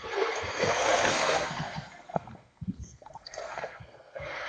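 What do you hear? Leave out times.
Small sea waves washing quietly onto the shore, two soft swells of surf noise.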